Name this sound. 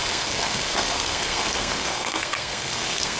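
knife on wood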